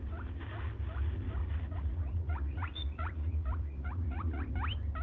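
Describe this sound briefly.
Rabbit squeaking.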